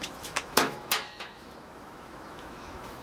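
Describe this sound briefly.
Knocks and clatter of things being handled and set down on a thin galvanised steel sheet.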